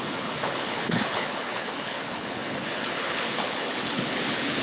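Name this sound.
cricket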